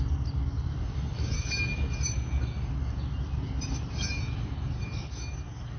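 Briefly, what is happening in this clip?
A steady low rumble.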